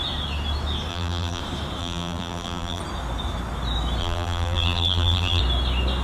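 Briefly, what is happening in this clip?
Small birds chirping over and over.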